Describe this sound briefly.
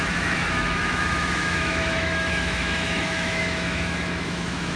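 Steady mechanical drone: a low hum with a rumble beneath and several faint whining tones above it.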